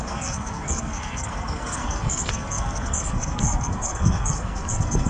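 Small birds chirping rapidly and continuously in high, short calls, over a low rumble.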